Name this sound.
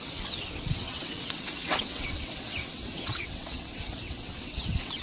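cow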